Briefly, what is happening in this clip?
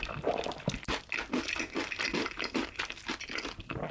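Close-miked crunching and chewing of crispy breaded fried chicken, with dense crackling of the crust as it is bitten and chewed.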